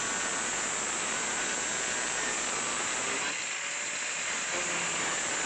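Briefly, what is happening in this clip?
Corded angle grinder with a cutting disc cutting through the steel rocker panel of a 1999 Renault Mégane coupé, running steadily with a high whine. The motor eases off and picks back up a few times as the cut is worked.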